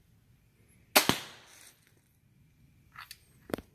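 A scoped crossbow firing: one sharp, loud snap about a second in, dying away over about half a second. Two fainter sharp knocks follow near the end.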